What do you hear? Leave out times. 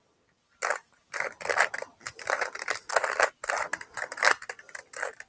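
Rubik's cube being turned rapidly by hand during a timed solve: the plastic layers click and clack.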